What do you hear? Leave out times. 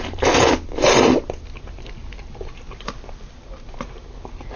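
A person slurping instant cup noodles.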